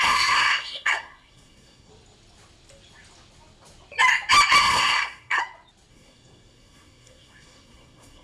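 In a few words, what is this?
rooster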